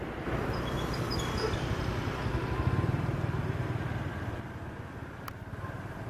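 KAI KT-1 Woongbi trainer's turboprop engine and propeller droning as the aircraft climbs away, peaking about two and a half seconds in and fading from about four seconds in.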